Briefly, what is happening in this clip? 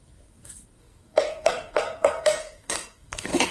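Plastic containers being handled and opened by hand, with lids clicking and plastic rubbing and scraping.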